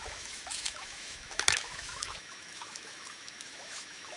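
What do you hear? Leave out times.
Small lake waves lapping and trickling against shoreline rocks, with scattered light clicks and splashes from hands and a knife cleaning a trout.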